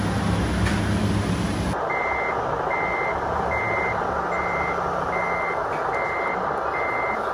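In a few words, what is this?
reversing alarm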